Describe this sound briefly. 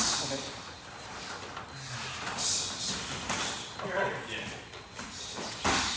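Kickboxing sparring.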